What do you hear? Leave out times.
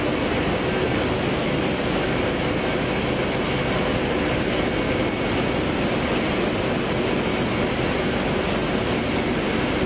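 Adult pull-up diaper production line running: a steady, dense machine din with a few thin, high, constant whines over it.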